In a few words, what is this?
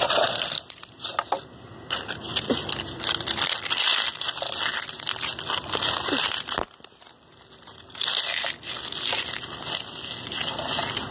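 dry leaves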